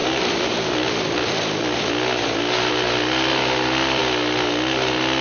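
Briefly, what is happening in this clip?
Suzuki LTR 450 quad's single-cylinder four-stroke engine running at racing speed, heard close up, its pitch wavering up and down with the throttle.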